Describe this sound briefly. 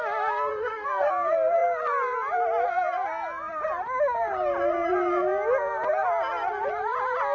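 A pack of grey wolves howling in chorus: several overlapping voices, each gliding up and down in pitch.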